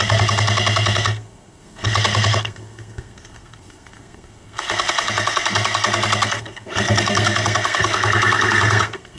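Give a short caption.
Airsoft M60 light machine gun replica firing on full auto in four bursts.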